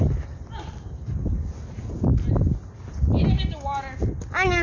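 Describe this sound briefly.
Phone microphone bumped and rubbed while the phone is carried, giving irregular low thuds.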